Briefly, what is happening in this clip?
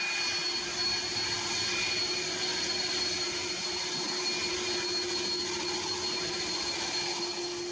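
Jet engines of a China Airlines Airbus A330-300 airliner running on the ground: a loud, steady hiss with a constant hum-like tone and a thin high whine.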